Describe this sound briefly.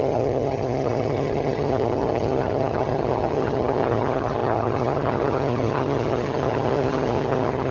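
The off-road vehicle's engine runs steadily at cruising speed on a muddy dirt road, a constant drone with a low hum.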